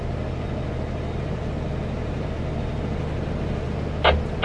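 Kenworth W900L semi truck's diesel engine droning steadily at cruise, with road noise heard inside the cab. Two brief louder sounds come near the end.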